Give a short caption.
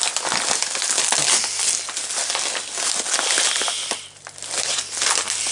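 Plastic packaging crinkling and rustling as a parcel is unwrapped by hand.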